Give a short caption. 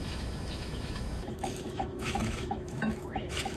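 Wooden spoon mixing rice, vegetables and sauce in a ceramic bowl: soft squishing and scraping.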